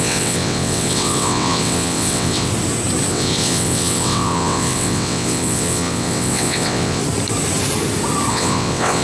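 Outdoor ambience in undergrowth. A soft, wavering bird call repeats every few seconds over a thin steady high tone. A few sharp clicks come late on, and louder short sharp sounds come near the end.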